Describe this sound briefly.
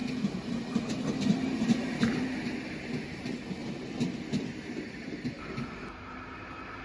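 SBB double-deck electric train rolling out of the station.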